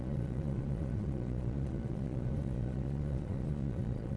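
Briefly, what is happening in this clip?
Steady low roar of engine and airflow noise inside the cabin of a Boeing 737-800 airliner in flight, with a few faint steady tones above it.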